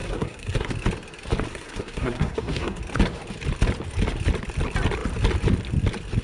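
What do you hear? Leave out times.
Mountain bike rolling fast down a rough dirt forest trail, tyres on dirt and stones with many sharp knocks and rattles from the bike over bumps and roots.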